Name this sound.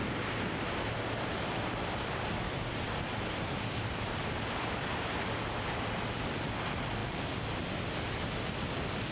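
light aircraft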